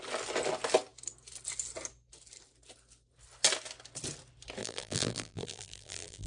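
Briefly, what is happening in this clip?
Costume jewelry and small plastic zip bags being handled: metal pieces clinking and clattering, mixed with plastic crinkling and rustling in irregular bursts.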